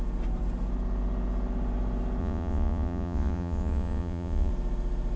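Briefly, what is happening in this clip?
Kubota KX033-4 mini excavator's three-cylinder diesel running steadily under working load as the boom and bucket clear brush, heard from inside the cab.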